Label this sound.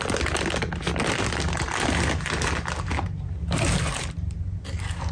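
plastic packaging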